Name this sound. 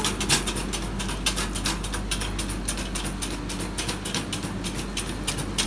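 footsteps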